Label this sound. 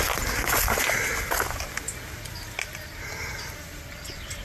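footsteps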